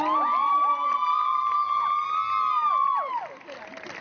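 Several high voices together in one long held whoop: they glide up at the start, hold the high pitch for about three seconds, then slide down and drop away near the end.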